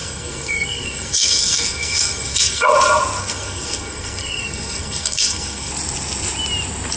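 Gloved hands digging through loose soil mix and dry leaves to unearth sweet potatoes, rustling and scraping in short bursts. One short bark-like call about two and a half seconds in, and faint short chirps every couple of seconds.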